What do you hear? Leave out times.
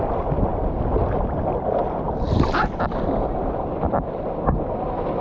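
Ocean water sloshing and surf breaking close to a camera at the water's surface, with wind on the microphone.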